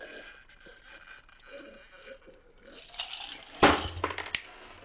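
A drinking glass set down hard on the table: a loud clink and knock about four seconds in, followed by two lighter knocks.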